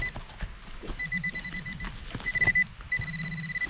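Handheld metal-detecting pinpointer sounding a steady high-pitched tone in several stretches, a brief one first and then three longer ones, as it is probed through the loose soil of a dig hole: it is signalling more metal in the hole. Soft scraping and clicking of soil and needle litter under the gloved hand.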